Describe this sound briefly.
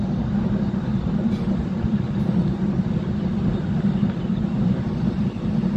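Container freight train's wagons rolling across a stone arch viaduct, a steady low rumble.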